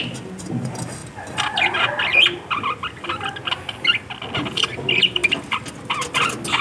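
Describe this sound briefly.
Several budgerigars chirping and chattering.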